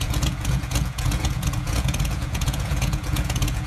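V8 engine of a custom trike running at a steady idle, an even, fast train of exhaust pulses with no change in speed.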